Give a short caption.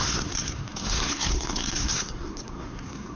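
Plastic bubble-wrap packaging crinkling as it is handled, in irregular bursts of crackle with short quieter gaps between them.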